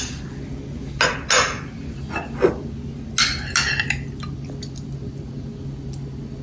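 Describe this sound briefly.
A metal spoon clinking against glass and ceramic dishes while serving.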